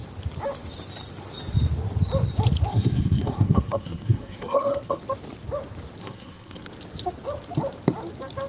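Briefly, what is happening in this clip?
Hens clucking softly over and over while they peck at scattered vegetable scraps, with short pecking taps.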